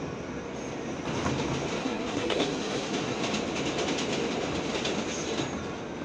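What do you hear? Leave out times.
R143 subway train running on elevated track, heard from inside the car.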